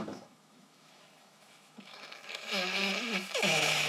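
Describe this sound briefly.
Water being poured into a container of white glue while making slime.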